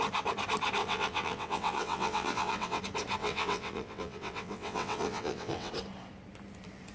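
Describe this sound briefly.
A coin scratching the coating off a lottery scratch ticket.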